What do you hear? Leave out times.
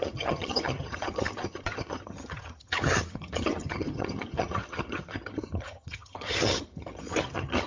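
Close-miked eating of cold spicy bibim-myeon noodles: continuous wet chewing and lip smacking.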